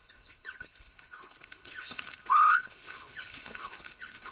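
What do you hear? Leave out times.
Small aviary birds chirping on and off.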